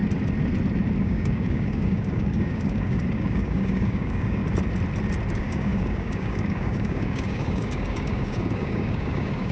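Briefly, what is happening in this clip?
Cessna 172's piston engine and propeller running during the taxi, heard from inside the cabin as a steady, low drone.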